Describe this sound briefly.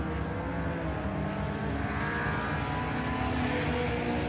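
A pack of dirt track race cars running laps together, several engines at once rising and falling in pitch as they go around the oval.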